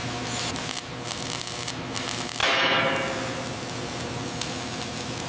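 Steel fabrication sounds: hammer-like metal strikes and crackle over a steady hiss, with faint ringing tones underneath. About two and a half seconds in comes one loud sudden hit, which fades away slowly.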